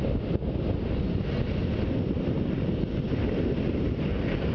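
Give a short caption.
Wind buffeting a helmet-mounted GoPro's microphone as the skier races down the slope, mixed with the hiss and scrape of skis over the snow.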